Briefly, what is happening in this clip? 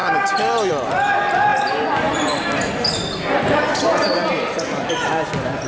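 Basketball game in a gym: a ball dribbling on the hardwood floor, with voices of players and spectators shouting, echoing in the large hall.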